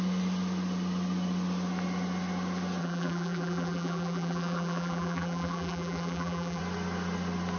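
Diesel engine of a Caterpillar wheel loader running at a steady speed as it pushes snow, heard as a constant low drone through a window.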